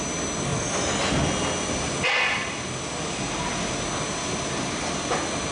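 Hwacheon twin-spindle, twin-turret CNC lathe running in cycle: steady loud machine noise with a high steady whine, a falling whine about a second in, and a brief hiss about two and a half seconds in as a turret rapids into position.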